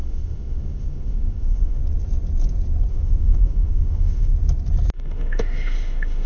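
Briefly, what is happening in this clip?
Car interior: a steady low rumble from the engine and the road.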